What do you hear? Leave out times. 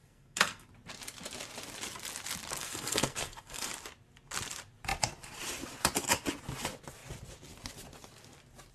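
Plastic wrapping crinkling and rustling as it is handled, in irregular bursts.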